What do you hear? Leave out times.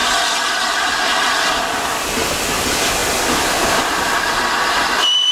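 LNER A3 Flying Scotsman steam locomotive passing with its train: a steady hiss of steam with rail noise.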